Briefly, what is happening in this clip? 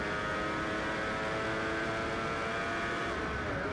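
Triumph Daytona 675R's inline three-cylinder engine at racing revs under hard acceleration, heard from the bike itself.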